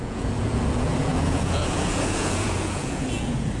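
Road traffic: a motor vehicle passing close by, its engine hum and tyre noise growing louder through the middle and easing off near the end.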